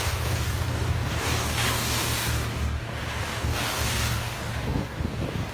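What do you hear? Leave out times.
Boat under way at sea: the bow wave rushing and splashing along the hull, with gusts of wind buffeting the microphone in uneven swells and a steady low hum underneath.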